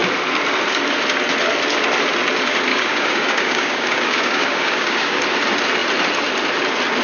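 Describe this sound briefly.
HO-scale model trains running on the layout track: a steady whirr of the small locomotive motors and wheels rolling on the rails, with a few sharp clicks along the way.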